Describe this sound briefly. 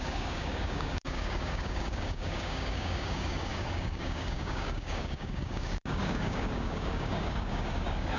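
Steady low rumble of a large passenger ferry's engines as it leaves the quay, under an even hiss of harbour noise.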